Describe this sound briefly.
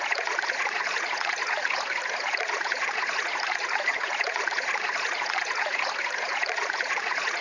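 Soft, steady sound of flowing water, like a gentle stream, with no changes or distinct events.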